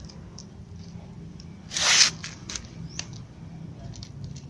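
Cat crunching dry kibble from a plastic tub: small crisp clicks scattered throughout. About two seconds in there is one short, loud burst of hiss-like noise.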